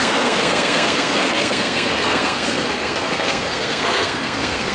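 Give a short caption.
CSX freight cars rolling past close by over a grade crossing: a steady rumble of wheels on rail with clickety-clack over the joints.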